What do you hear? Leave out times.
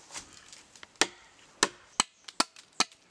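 Blade chopping green bamboo.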